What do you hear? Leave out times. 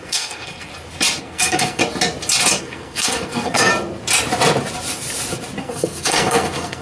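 Light metal clinks, taps and rattles of a stovepipe damper's plate, rod and the sheet-metal 6-inch stovepipe being handled and fitted together.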